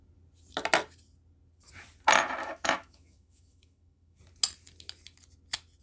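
Clicks and clatter of a die-cast Matchbox Bulldozer toy's metal body and plastic base and parts coming apart in the hands. Its rivet was never spun over ('unspun'), so nothing holds the model together. There is a short clatter about half a second in, a longer one about two seconds in, then a few single sharp clicks.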